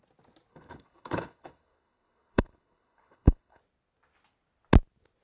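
Brief rustling of handling, then three sharp knocks about a second apart, the later two the loudest.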